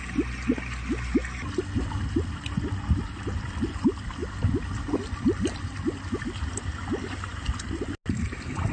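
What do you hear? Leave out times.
Plastic-bottle windmill, a homemade rat and bird scarer, spinning on a bent metal rod and rattling with rapid, uneven clicks and knocks.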